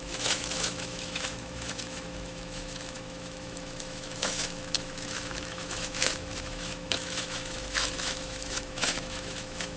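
Plastic bag sheet over a bamboo sushi mat crinkling and rustling in short, scattered bursts as hands press and roll a sushi roll.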